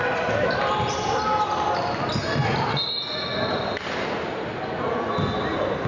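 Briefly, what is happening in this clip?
Live basketball game in a gym: sneakers squeaking on the hardwood court, the ball bouncing, and spectators and coaches calling out throughout.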